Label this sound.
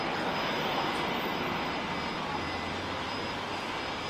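airliner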